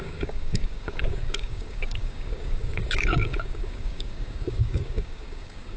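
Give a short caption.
Muffled water sound from a camera in a waterproof housing while spearfishing underwater: gurgling and sloshing.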